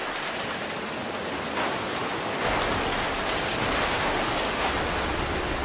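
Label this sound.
rain and wind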